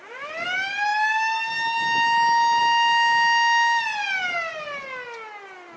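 Blast warning siren winding up, holding a steady wail for about two seconds, then winding down again. It is the warning signal before firing a 20-hole rock blast.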